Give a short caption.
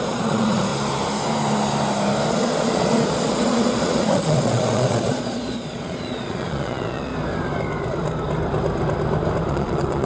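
Diesel engine of a John Deere Super Stock/Pro Stock pulling tractor at full power pulling the sled.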